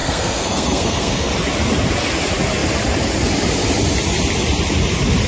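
Steady rushing noise of wind buffeting the microphone, mixed with river water spilling over a low weir.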